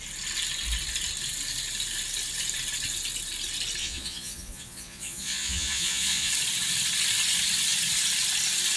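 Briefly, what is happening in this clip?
Rainstick being tipped, its fill trickling down inside as a steady high hiss like falling rain.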